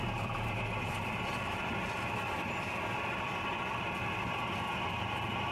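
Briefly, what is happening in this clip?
Cessna 172's piston engine and propeller running steadily at low taxi power, heard inside the cockpit, with a steady hiss over the low hum.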